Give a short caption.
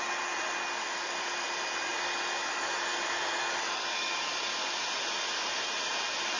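Revlon 500-watt styling-brush hair dryer blowing steadily: an even rush of air with a constant motor whine.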